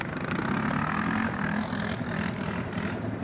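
Quad bike (ATV) engine running at moderate revs as it is ridden, its note wavering slightly up and down, with a patch of hissing noise about halfway through.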